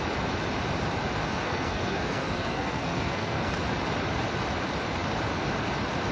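A steady, loud rushing noise with no pitch in it, like static.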